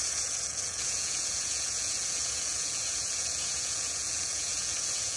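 Water running from a garden hose in a steady hissing stream, splashing over a handful of leafy greens being rinsed under it and onto the paving. It comes in abruptly right at the start and holds even.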